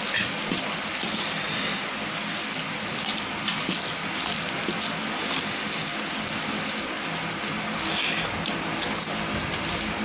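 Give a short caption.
Fingers mixing rice into chicken curry on a steel plate.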